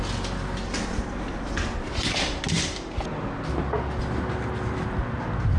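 A few scattered wooden knocks and clunks as a 4x4 post is handled and dry-fitted. The loudest two come close together a little past one and a half seconds in, with a softer one about a second later.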